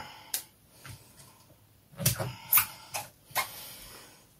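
Paper die-cuts and stickers being handled and laid on a card: faint rustling of paper, with a quick run of light clicks and taps about halfway through.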